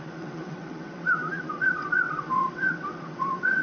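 A person whistling a short tune, a quick run of sliding notes ending on one held note, over a steady low mechanical hum.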